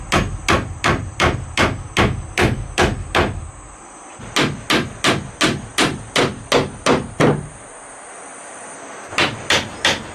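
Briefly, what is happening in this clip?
Hammer driving nails into wooden wall planks.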